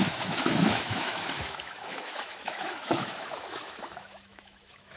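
Draft horse pawing at shallow creek water with a front hoof, several loud splashes in the first second and a half. The splashing then dies down to quieter water movement, with one more splash about three seconds in.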